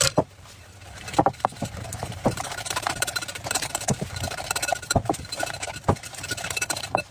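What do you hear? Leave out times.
A whisk clicks and scrapes against a glass bowl as batter is beaten, with some ringing from the glass.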